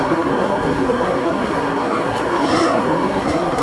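Steady road and engine noise inside a moving car's cabin: an even low rumble with tyre hiss.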